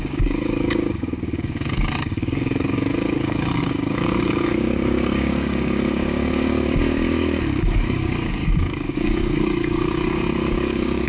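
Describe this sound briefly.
Off-road vehicle engine running at varying throttle on a rough dirt trail, with frequent knocks and clatter as the machine bounces over bumps.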